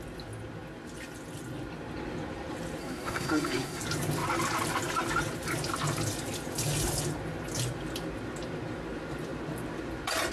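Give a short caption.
Kitchen tap running into a stainless steel sink while a plastic container is rinsed, water splashing and the container clattering.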